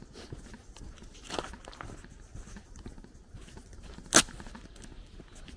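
Footsteps crunching on a gravel road at walking pace, with a single sharp click about four seconds in, the loudest sound.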